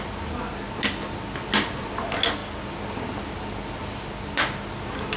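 Plastic felt-tip markers handled on a wooden table: a few sharp, separate clicks spread a second or so apart.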